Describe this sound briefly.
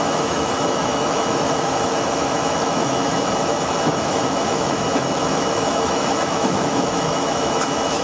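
New York City subway train, heard from inside the lead car: a steady loud hum with fixed high whines from the car's equipment while it stands at the station.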